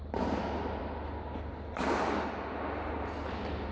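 Badminton rackets striking the shuttlecock in a rally: three sudden hits spread about two seconds apart, each ringing on in a long echo from the sports hall.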